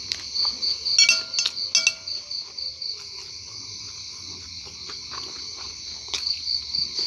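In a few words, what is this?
cricket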